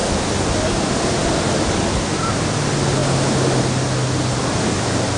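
Wind buffeting the microphone over waves washing onto a sand beach. A low steady hum comes in about halfway through.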